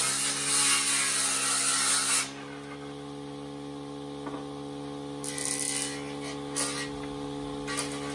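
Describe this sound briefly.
Surface planer running with a steady hum while a wooden plank is fed across its cutter block.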